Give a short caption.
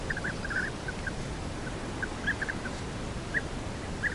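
European bee-eaters calling.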